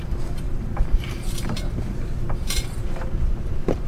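A few light, scattered metallic clinks and taps over a steady low hum.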